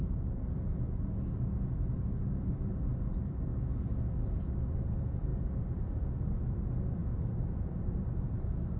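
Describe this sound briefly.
Steady drone of a road vehicle moving at constant speed: a low engine hum over road noise, unchanged throughout.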